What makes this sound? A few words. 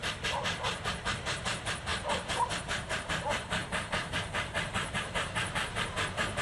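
steam locomotive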